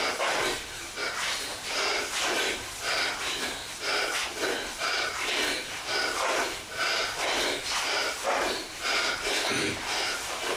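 A person breathing hard in short, rhythmic puffs while exercising, about two breaths a second.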